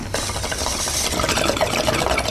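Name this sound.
bong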